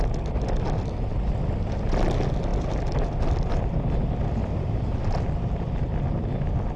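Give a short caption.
Motor scooter ride.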